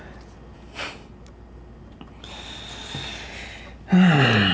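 A person's breathing: a brief breath about half a second in, then a long hissing breath, then near the end a loud voiced sigh that falls in pitch.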